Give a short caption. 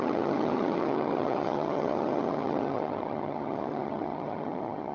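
Subway train running along an underground station platform: steady running and wheel noise with a motor hum that slowly rises and falls in pitch.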